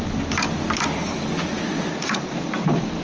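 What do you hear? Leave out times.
Metal speed square, pencil and hands knocking and clicking against wooden wall plates during stud layout: scattered sharp knocks.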